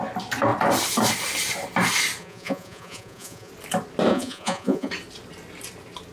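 Bibim-myeon noodles being slurped: one long slurp in the first two seconds and another round of slurping about four seconds in, with chewing and light clicks of chopsticks against the bowl.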